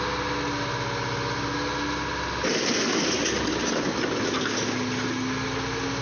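Scrap-handling excavator with a grapple running, its engine and hydraulics giving a steady hum that shifts in pitch a few times. About two and a half seconds in comes a loud crash and rattle of sheet-metal scrap as the grapple drops a piece of car body onto the pile.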